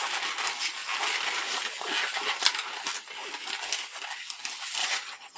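Inflated latex modelling balloon (a 260) being twisted into small bubbles by hand: a steady rubbing rustle of latex under the fingers, with many short sharp sounds.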